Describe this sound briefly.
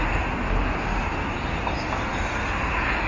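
Steady city street traffic noise, cars and other road vehicles going by.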